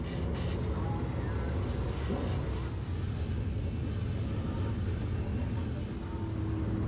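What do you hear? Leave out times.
Steady low rumble of engines running.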